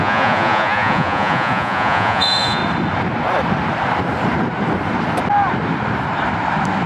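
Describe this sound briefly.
Steady outdoor rush on the microphone at a soccer match.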